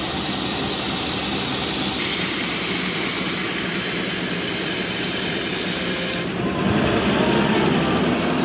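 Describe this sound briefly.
Doosan portable diesel air compressor starting up.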